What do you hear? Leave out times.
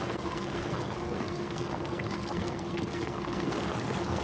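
Water splashing and churning, with many small slaps and slurps, as a crowd of carp thrash at the surface for food.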